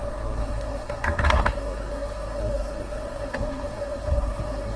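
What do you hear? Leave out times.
Clicks from a computer mouse and keyboard.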